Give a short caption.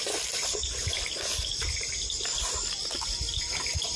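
Insects chirring steadily in a high band, over faint eating sounds: chewing, smacking and the squelch of rice and fish being mixed by hand, with a few soft low thumps.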